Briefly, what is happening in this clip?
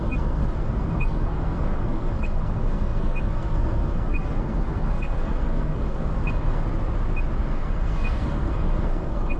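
Steady road and engine noise of a car cruising on a highway, heard from inside the cabin, with a few other vehicles rushing past. A faint regular ticking runs underneath.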